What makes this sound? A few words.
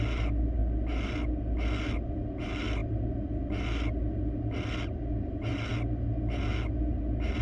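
barn owl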